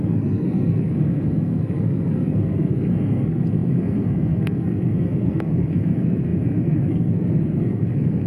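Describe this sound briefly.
Steady cabin noise of an Emirates airliner on final approach, heard from inside the cabin: the low rumble of engines and airflow holds at one level throughout. Faint voices can be heard under it.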